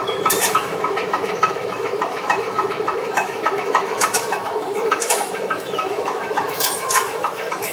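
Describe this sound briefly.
Fabric inspection machine running, drawing a roll of lining fabric across its table.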